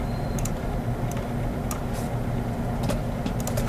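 Scattered, irregular clicks of typing on a computer keyboard, over a low steady hum.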